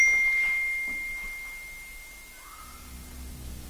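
Smartphone text-message alert: a single bright ding that rings on and fades away over about three seconds. A low drone comes in near the end.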